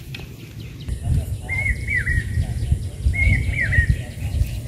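A bird calling twice, about a second and a half apart, each call a short whistled phrase of a few notes ending in a downward slur, over a low outdoor rumble.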